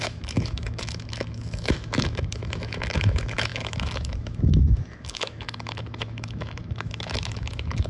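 Clear plastic bag crinkling and crackling as it is worked off a stack of trading cards. There is one sharp click about one and a half seconds in and a short dull thump about four and a half seconds in.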